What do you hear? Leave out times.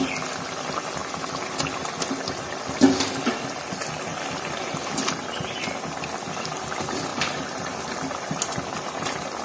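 Sardine curry simmering in a pot, a steady low bubbling.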